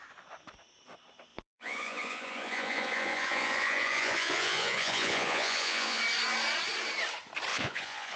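High-pitched whine of the Arrma Fireteam EXB RC truck's electric motor and drivetrain at full throttle, rising in pitch and then falling on the run-up to a jump, with a sharp thump about seven and a half seconds in.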